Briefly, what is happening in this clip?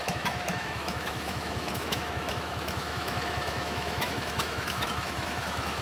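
Vintage stationary engines running steadily: a low drone with a quick, irregular patter of firing knocks and clicks.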